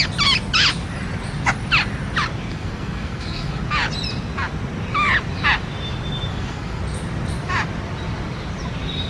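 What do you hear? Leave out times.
Birds chirping and calling: many short sharp chirps throughout.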